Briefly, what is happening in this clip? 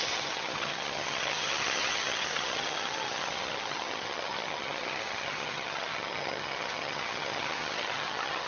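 Steady outdoor city din, a continuous wash of noise.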